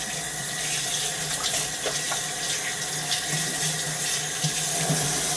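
Sink tap running with hands being rinsed under the stream, then the water shut off abruptly near the end.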